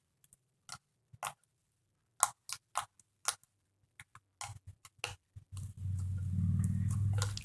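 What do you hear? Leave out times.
Slime with foam beads being squished and pressed by hand, making irregular sharp pops and clicks.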